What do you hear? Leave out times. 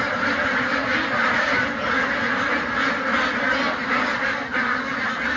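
A huge flock of white domestic ducks quacking all at once, a dense, continuous chorus of many overlapping calls.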